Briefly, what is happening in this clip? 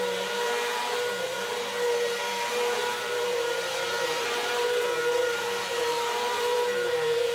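Bagless upright vacuum cleaner running steadily while vacuuming a rug, its motor giving a loud, even whine.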